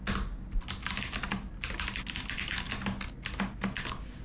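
Typing on a computer keyboard: quick, uneven runs of keystroke clicks, densest in the middle, with short pauses between runs.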